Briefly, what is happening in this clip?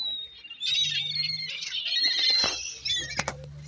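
A flock of seagulls calling over one another: many high, sharp calls and short up-and-down sweeps overlapping throughout.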